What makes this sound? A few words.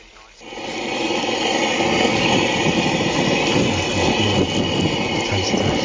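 frying pan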